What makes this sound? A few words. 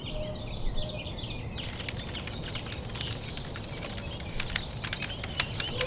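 birds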